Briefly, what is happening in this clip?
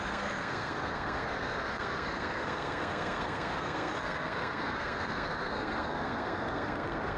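Steady rushing wind noise over the microphone of a keychain camera carried aloft on a flying model plane.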